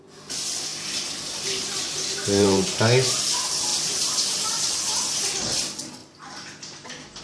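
Water running steadily, like a tap, for about five seconds, starting and stopping abruptly. A short voice sound in the middle is the loudest moment.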